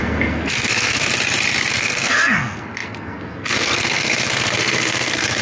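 Impact wrench hammering on the engine bolts of a Honda motorcycle. It runs in two bursts: the first starts about half a second in and winds down with a falling whine, and the second starts a little past halfway.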